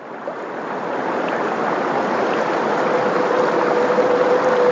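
Water rushing past the hull of a small sightseeing boat under way, fading in from near silence. A steady hum joins about three seconds in.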